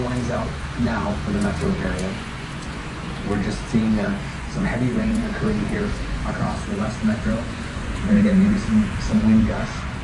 Minneapolis, USA
storm over lake calhoun, minneapolis- tornado coming